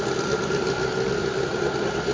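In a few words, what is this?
motorcycle engine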